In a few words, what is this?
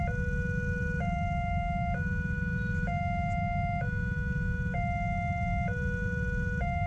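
crossing siren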